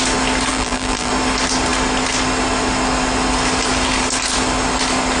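A spoon scooping curry powder into a bowl: irregular light clicks and scrapes, over a steady background hum.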